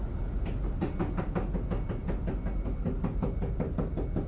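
Airport shuttle bus running, a steady low rumble in the cabin, with a quick even run of rattling clicks, about five a second, from about a second in until near the end.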